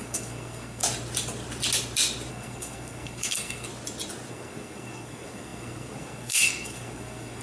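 Metal clicks from the action of a homemade .22 LR bolt-action rifle modelled on the 1879 Hotchkiss as it is worked by hand: several small clicks in the first half, then one much louder, sharp metallic snap about three quarters of the way through.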